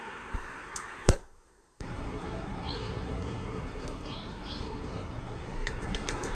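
A sharp click about one and a half seconds in, then a moment of dead silence before a steady daytime ambience with a few faint, short bird chirps. Near the end a bright, plinking tune begins.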